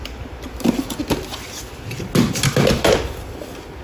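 Hard plastic clicks and knocks as the body of a Philips PowerCyclone 5 bagless vacuum cleaner is handled: a few taps about a second in, then a louder cluster of knocks between two and three seconds in.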